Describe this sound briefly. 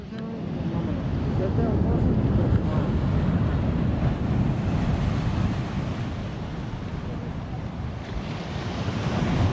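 Caribbean surf breaking against a rocky shore, with strong wind buffeting the microphone.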